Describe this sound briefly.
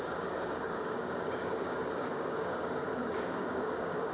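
R62 subway train running through a tunnel, heard from inside the car: a steady loud rumble and rush of wheels on rail.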